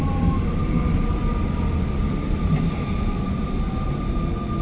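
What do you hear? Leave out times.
Siemens Desiro ML class 460 electric multiple unit running at speed, heard from inside the car through an open window.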